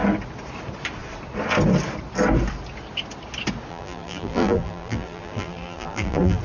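Heavy lead-acid car battery being slid across its tray and handled in the boot well, with several dull thumps and scrapes against the car body.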